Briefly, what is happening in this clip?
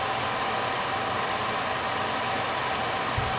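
Steady, unchanging hiss with a faint steady hum underneath and no other sound.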